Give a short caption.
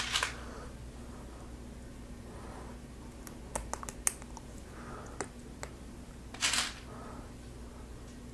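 Plastic Lego Technic parts clicking and rattling as they are handled and pinned together, with scattered sharp clicks and a few short bursts of rustling.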